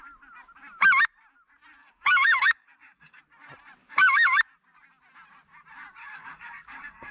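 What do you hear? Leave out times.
Geese calling: many overlapping honks from a flock.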